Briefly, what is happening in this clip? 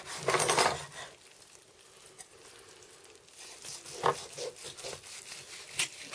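Large kitchen knife sawing back and forth through a crusted, stuffed roast chicken and scraping on a plastic chopping board, in irregular strokes.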